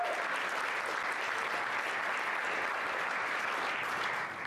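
Congregation applauding steadily, the clapping dying away at the very end.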